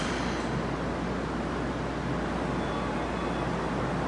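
Toei 6500 series subway train standing at an underground platform, its onboard equipment running in a steady noise with a low hum. A brief hiss comes right at the start.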